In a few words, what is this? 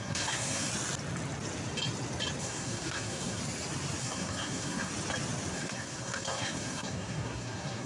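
frying food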